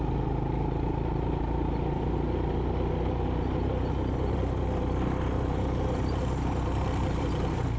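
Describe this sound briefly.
Quad bike (ATV) engine running steadily under way, heard from the bike itself, its note shifting slightly a few times.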